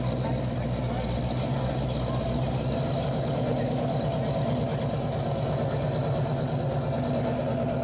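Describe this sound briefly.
Chevrolet Chevelle SS's V8 idling through its exhaust as the car creeps past, a steady, pulsing beat.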